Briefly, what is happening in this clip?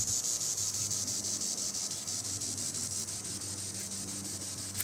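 Green Annual Cicadas (Tibicen linnei) singing in the treetops: a continuous high, shrill buzz.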